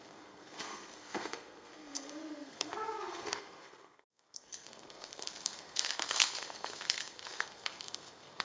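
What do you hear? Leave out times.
Plastic parcel wrapping and bubble wrap crinkling and crackling as packages are handled and cut open, in irregular bursts broken by two short silences.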